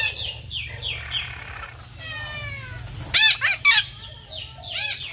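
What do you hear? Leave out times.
Red-breasted parakeets calling: short, harsh squawks that drop in pitch, some single and some in quick bunches, over a steady low hum.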